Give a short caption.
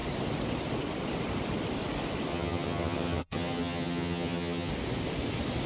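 Floodwater rushing steadily through a reservoir's bellmouth overflow spillway, swollen by storm rain, mixed with wind buffeting the microphone.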